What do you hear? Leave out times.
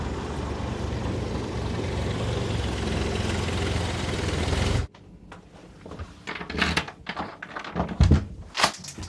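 Car driving.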